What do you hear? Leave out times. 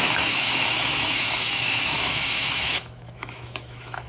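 Cordless drill spinning a flexible-tine mixer inside a plastic bottle of tap water, churning the water to rinse texture mud off the tines.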